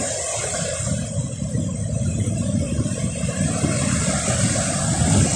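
Black Sea surf washing in over the shallows and breaking on the shore, with wind buffeting the microphone as a low rumble. The noise swells slowly louder.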